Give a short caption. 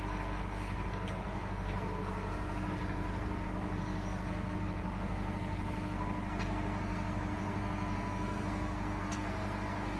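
Liebherr A904C wheeled excavator's diesel engine running at a steady pitch.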